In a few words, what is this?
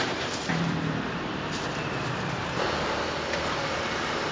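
background noise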